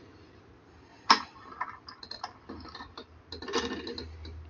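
Light clicks and knocks of knives and a small bench vise being handled while one knife is swapped for the next: one sharp click about a second in, scattered small ticks, then a cluster of clicks near the end.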